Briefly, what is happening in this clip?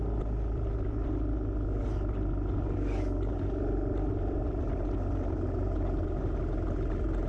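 Royal Enfield motorcycle engine running steadily while riding along, heard from the bike itself.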